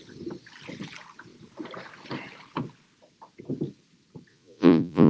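A small rowing boat being handled on the water: irregular splashes and knocks from the oars and hull, with two louder bumps near the end.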